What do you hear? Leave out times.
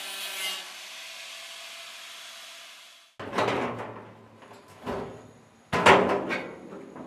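Handheld angle grinder with a cutting disc slicing through a steel drum, its whine wavering in pitch as the disc bites into the metal.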